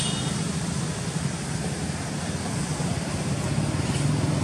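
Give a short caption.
Steady traffic noise from a nearby road.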